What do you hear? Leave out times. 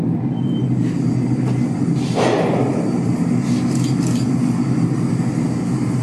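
Steady low mechanical drone of indoor shooting-range machinery, with a few sharp knocks.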